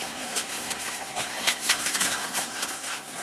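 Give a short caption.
Wire balloon whisk stirring a thin sauce in a large stainless steel stockpot, its wires scraping and clicking against the metal sides and sloshing the liquid.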